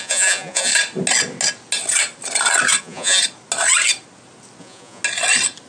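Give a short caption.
Metal spoon scraping and clinking against a small aluminium pot, scraping the food out onto a plate of rice, in quick runs of strokes with short pauses between them.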